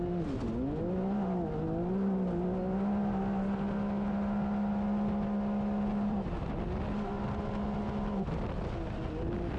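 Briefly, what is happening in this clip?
Can-Am Maverick X3 side-by-side's three-cylinder engine running hard at high revs during a race, heard from inside the open cab over a rushing noise.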